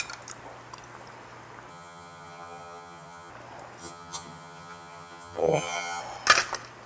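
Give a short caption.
Eating at the table.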